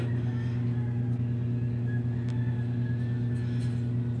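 A steady low mechanical hum, unchanging throughout, with a faint click about two and a half seconds in.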